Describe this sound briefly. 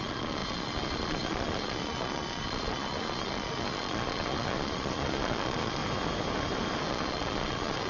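RC model airplane's motor and propeller running steadily, with a high whine of several held tones over rushing wind noise, heard from the plane's onboard camera.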